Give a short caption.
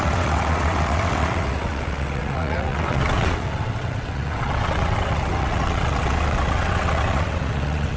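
Eicher 485 tractor's diesel engine running hard under load as it strains to pull a heavily loaded brick trolley, front end rearing up.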